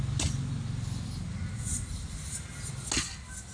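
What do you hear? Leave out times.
A long-handled hoe chopping into dry, grassy soil.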